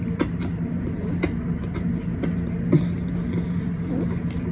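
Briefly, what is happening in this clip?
Close-miked eating sounds.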